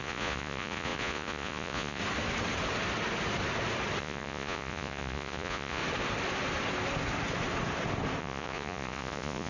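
Steady rush of a small waterfall splashing into a rocky stream pool.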